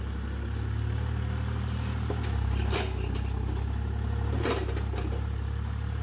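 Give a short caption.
Hitachi EX30 mini excavator's engine running steadily, its note rising and falling with the load as it digs. Several sharp metallic clanks from the bucket and arm working through dirt and rocks.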